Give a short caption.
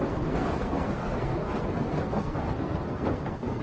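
Steady low rumble of a car driving along the road: engine, tyre and road noise.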